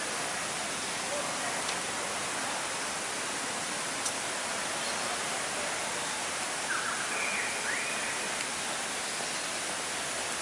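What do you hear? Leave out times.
Steady, even rushing hiss of outdoor ambience.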